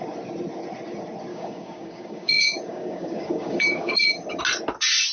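Steel blacksmithing tools clinking against an anvil as the hammer and a tapered drift are set down and tongs are picked up: several sharp, ringing clinks from about two seconds in, over a steady low rushing noise. A short hiss near the end, then the sound cuts off.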